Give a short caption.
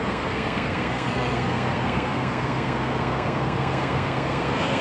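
Steady road traffic noise.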